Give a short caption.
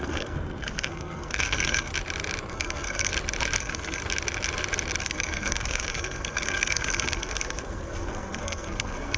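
Segway Ninebot ES4 electric scooter riding over city pavement on solid tyres: a continuous rumble and rattle of road vibration, with wind noise.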